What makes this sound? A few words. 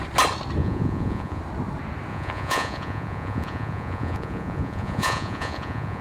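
softball bat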